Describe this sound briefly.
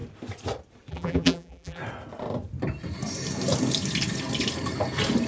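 Sounds of work at a small kitchen sink.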